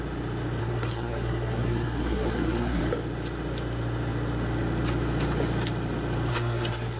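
A boat's engine running steadily, a low drone with several fixed tones, with a few short clicks over it.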